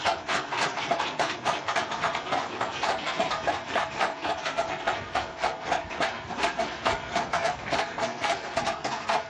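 Rapid, continuous banging or striking, about five strikes a second, over a steady ringing tone.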